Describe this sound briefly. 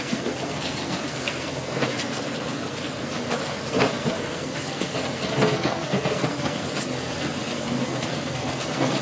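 Bobcat E35 mini excavator's diesel engine running steadily while its steel bucket digs through rocks and gravel in a water-filled pit, with scattered sharp clanks of stone against the bucket.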